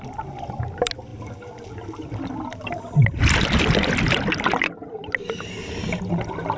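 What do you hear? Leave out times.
Scuba diver breathing through a regulator underwater, heard close.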